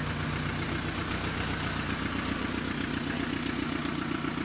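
Diesel engine of a UAZ off-roader, a swapped-in Mercedes OM616 four-cylinder, idling steadily with an even, regular beat.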